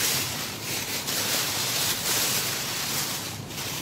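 Thin plastic trash bag liner rustling and crinkling faintly as it is handled and folded, with a few small crackles.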